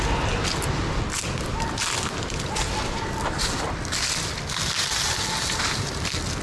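Footsteps in flip-flops crunching through dry leaf litter and twigs on a forest floor: irregular crackles and snaps every half second or so, over a steady low rumble.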